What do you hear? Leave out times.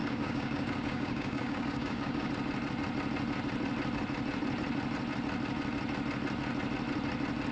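Metal lathe turning a flat bar held in a four-jaw chuck: an interrupted cut, with the tool clattering as it strikes the bar's flat sides on every turn over the steady running of the machine.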